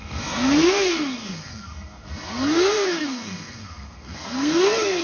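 1996 Honda Hornet 250's water-cooled inline four-cylinder engine being blipped three times, about two seconds apart, each rev rising quickly and falling back to idle.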